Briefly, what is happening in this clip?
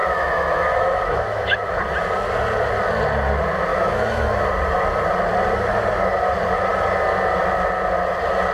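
Drone's electric motors and propellers whirring steadily, heard through the camera mounted on it; the pitch wavers up and down as it manoeuvres.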